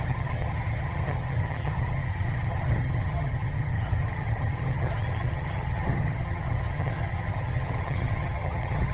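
Honda Gold Wing's flat-six engine idling steadily.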